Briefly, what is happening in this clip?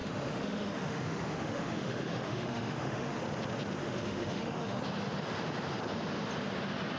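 Strong storm wind with heavy rain: a loud, steady rush.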